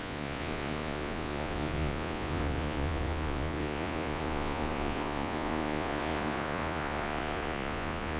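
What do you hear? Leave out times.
City street traffic noise, a steady hum of passing cars.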